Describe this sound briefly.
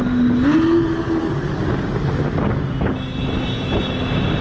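Heavy wind buffeting on the microphone of a camera riding in traffic, over road and engine noise.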